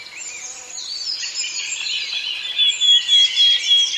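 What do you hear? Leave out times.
Shallow stream water trickling steadily.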